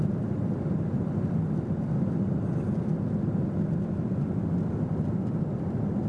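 Steady cabin noise of a Boeing 777-300 airliner in flight: an even, low rushing drone of engines and airflow that does not change.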